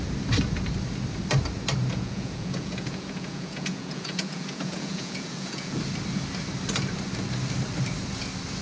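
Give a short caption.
Wind buffeting the microphone in a steady low rumble. Over it come a few sharp clicks and knocks as a metal pole is handled and fitted.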